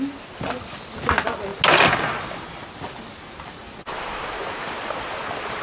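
Boots scuffing on a stony path and a wooden gate knocking, then banging shut about two seconds in. After a cut, steady woodland background with a brief high bird chirp near the end.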